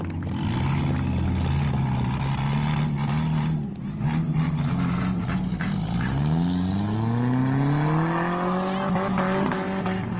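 Four-cylinder dirt-track race car engine running and revving. Its pitch drops away about five and a half seconds in, climbs steeply for a couple of seconds, then holds steady with a couple of brief dips near the end.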